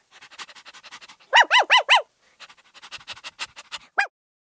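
Small dog yapping: four quick, high yips in a row, then a single one near the end, with faint soft clicks in between.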